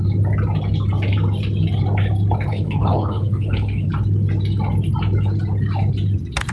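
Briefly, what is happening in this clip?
Water from a hose pipe splashing and trickling through a wooden bird cage's wire mesh as it is washed, over a steady low hum.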